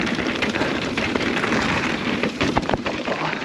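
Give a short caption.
Tyres of a Nukeproof Mega 275 mountain bike rolling over a rough trail surface, a steady crunching rush mixed with rattles from the bike.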